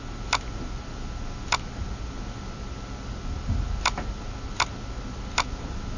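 Computer mouse clicking: single sharp clicks about a second apart, with a longer gap in the middle, over a faint steady hum.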